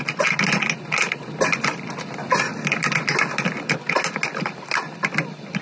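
A silicone-greased rubber cone seal and plastic basin waste being worked by hand up into a ceramic basin's waste hole, giving a rapid, irregular run of small clicks and taps of plastic and rubber against the ceramic.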